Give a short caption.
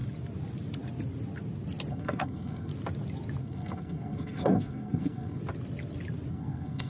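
Small wooden outrigger boat at sea.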